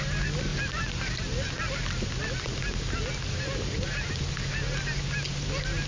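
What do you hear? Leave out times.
A flock of Canada geese honking, with many short calls overlapping throughout, over a steady low rumble.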